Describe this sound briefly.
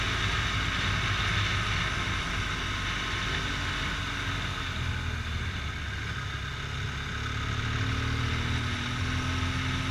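Motorcycle engine under way at low speed, its revs rising and falling again and again, heard from a helmet camera.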